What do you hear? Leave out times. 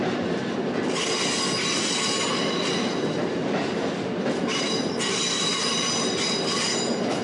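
Amtrak passenger train rolling past.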